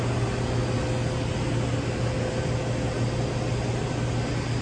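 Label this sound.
machinery hum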